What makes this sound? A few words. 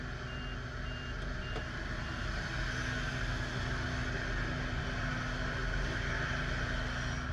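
pushback tug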